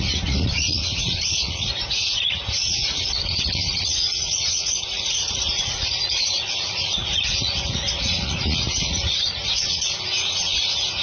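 Budgerigars chattering and warbling together, a dense, continuous high-pitched twittering.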